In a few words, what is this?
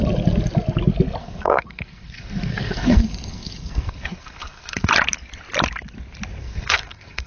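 water splashing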